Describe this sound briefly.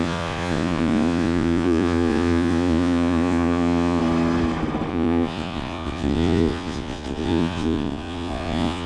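2023 TX300 dirt bike's two-stroke engine being ridden hard, revving up and dropping back over and over, its pitch rising and falling with the throttle and gear changes.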